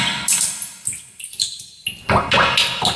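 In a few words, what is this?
water drip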